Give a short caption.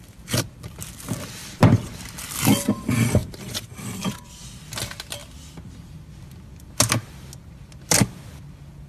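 Hands squishing and stretching thick slime.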